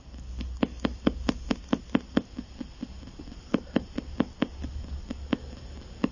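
P-SB7 spirit box sweeping AM radio stations, heard through an external speaker: a run of sharp clicks, about four or five a second, over faint static, pausing briefly twice.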